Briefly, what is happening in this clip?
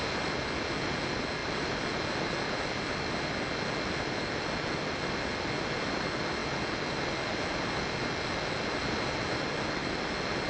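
Steady whine of an Easystar 2 model plane's electric pusher motor and propeller, mixed with wind rushing over the foam airframe, recorded by a camera on board.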